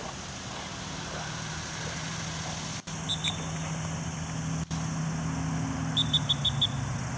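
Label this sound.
ambience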